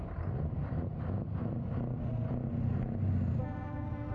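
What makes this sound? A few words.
truck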